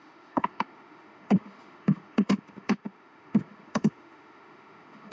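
Typing on a computer keyboard: about fifteen separate key clicks at an irregular pace, some in quick pairs.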